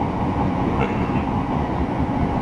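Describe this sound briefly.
Train running, heard from inside the carriage: a steady rumble of wheels and motors on the rails.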